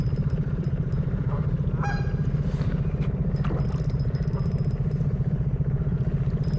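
A boat motor running steadily with a low, pulsing hum, and a short high squeak about one and a half seconds in.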